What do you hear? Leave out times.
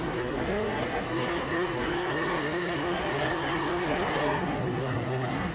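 Onboard sound of a dirt-track Sport Mod race car's V8 engine racing at full throttle.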